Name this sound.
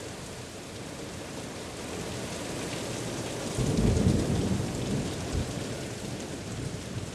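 thunderstorm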